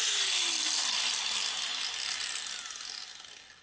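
Hikoki G13SN2 900 W angle grinder with a flap disc, switched off after a brief run and coasting down, its whine falling in pitch and fading out over about four seconds. It has no brake, so it takes a long time to stop.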